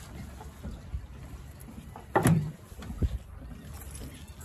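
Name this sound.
wind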